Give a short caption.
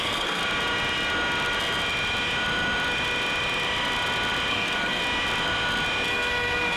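Align T-Rex 600 CF radio-controlled helicopter in flight, heard from a camera mounted on board: a loud, steady whine of its drive train and spinning rotor over rushing air, the pitch shifting slightly a few times.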